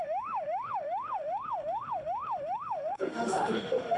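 Ambulance siren sounding a fast rising-and-falling wail, about two and a half sweeps a second. It stops abruptly a little after three seconds in, giving way to voices talking.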